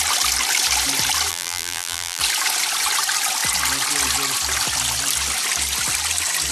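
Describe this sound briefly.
Small stream of water running and trickling over rocks into a shallow pool, a steady rushing splash.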